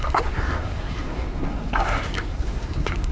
Kashi Art Residency, Khakkhaturret Island, Kerala, India